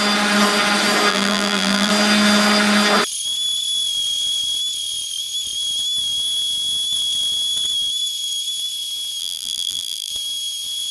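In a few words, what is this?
orbital sander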